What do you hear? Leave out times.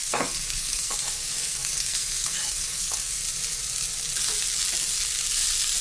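Daikon peel and julienned carrot sizzling in sesame oil in a frying pan, being stir-fried with chopsticks.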